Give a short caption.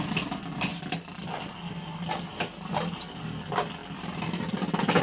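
Two Beyblade Burst spinning tops, Kolossal Fafnir and Odax, whirring in a plastic Speedstorm stadium, with rapid sharp clacks as they hit each other and the stadium.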